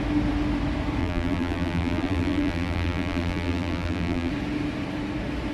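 Steady hum of container-ship machinery or ventilation fans: one constant tone over an even hiss.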